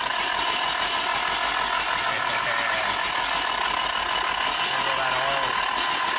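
Nissan SR20 four-cylinder engine turning over with its rocker cover off, a steady mechanical run with a steady high whine. Oil pressure is up and oil is reaching the camshafts; the valvetrain has been noisy, which the owner puts down to rocker arm stoppers.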